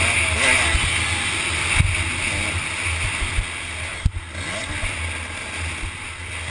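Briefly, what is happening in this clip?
Dirt bike engine revving up and easing off again and again as it is ridden round a motocross track, with several rising runs in pitch. Heavy wind rumble on the helmet-mounted microphone runs under it.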